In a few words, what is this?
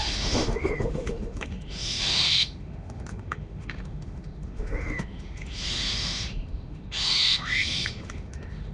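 crow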